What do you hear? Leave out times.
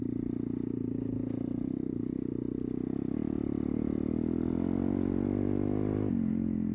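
Pit bike's small single-cylinder four-stroke engine running under way, its revs rising and falling over and over as the throttle is worked.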